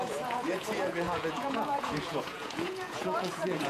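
People talking nearby, over footsteps crunching on a gravel path.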